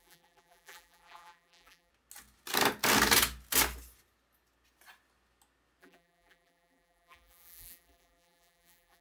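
Cardboard mailer box's perforated tear strip being ripped open: a loud ripping of about a second and a half near the middle. Softer cardboard rubbing and rustling comes before and after it, with another short scrape near the end.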